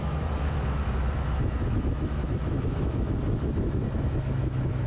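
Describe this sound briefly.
Vehicle engine running under way, its pitch slowly rising and falling with changes of speed, over steady road and wind noise.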